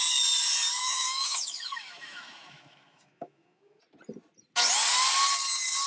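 Electric miter saw cutting PVC pipe twice. One cut ends about one and a half seconds in and the blade winds down with a falling whine. After a couple of light knocks, a second loud cut starts about four and a half seconds in.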